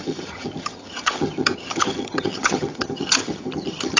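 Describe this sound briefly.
Victorinox Huntsman pocketknife blade shaving green wood, flattening the round side of a split billet into a board.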